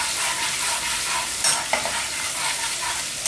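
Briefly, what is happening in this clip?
Chopped garlic sizzling in hot oil in a saucepan as it fries toward brown, stirred with a metal spoon that scrapes and clicks against the pan now and then.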